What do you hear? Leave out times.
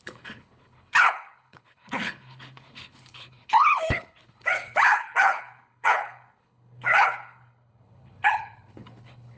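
A border collie barking in short, high-pitched barks, some single and some in quick runs of two or three.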